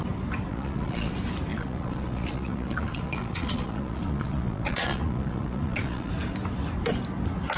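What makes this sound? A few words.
cutlery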